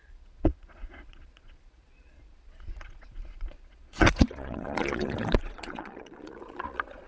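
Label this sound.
water splashing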